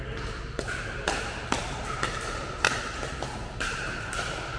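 Pickleball paddles hitting a plastic ball in a quick exchange: about six sharp pops roughly half a second apart, each with a short ring in the large hall.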